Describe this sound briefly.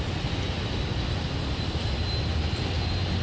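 Street traffic: a steady low rumble of vehicles.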